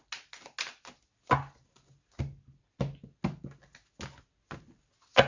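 A deck of tarot cards being shuffled and handled, with cards slapped down onto a table: an irregular string of sharp taps and slaps, the loudest near the end.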